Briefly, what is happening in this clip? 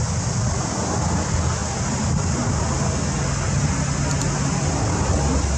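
Steady outdoor background noise: a low rumble with a constant high-pitched hiss over it, and no distinct events.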